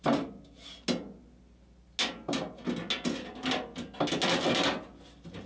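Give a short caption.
Front panel of a Caselabs Magnum SMH10 computer case being worked onto the chassis by hand. A couple of knocks come first.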